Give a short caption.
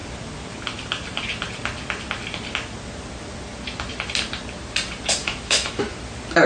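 Small clicks of a perfume sample vial's spray cap being worked.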